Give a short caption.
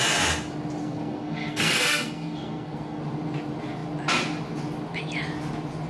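Two loud bursts of hissing.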